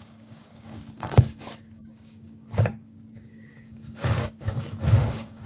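Thin spring roll pastry sheets being peeled apart from a stack: a series of faint, short papery peeling and rustling sounds.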